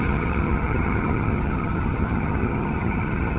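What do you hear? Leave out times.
Outdoor road traffic with a steady low wind rumble.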